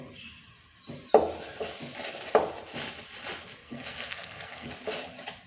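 Kitchen handling noises: a plastic storage container and its lid clicking and rattling, with two sharp clicks about a second and a half and almost two and a half seconds in, and light rustling and tapping between them.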